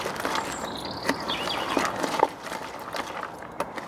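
A hand stirring a damp carp groundbait mix of crushed boilies and bait liquid in a bucket: a continuous rustling crackle of small clicks and rattles as the bait is turned over.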